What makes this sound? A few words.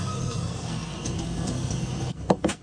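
power tool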